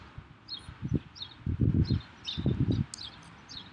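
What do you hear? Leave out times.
Typing on a computer keyboard: a run of light, irregularly spaced key clicks, with a few dull low thumps.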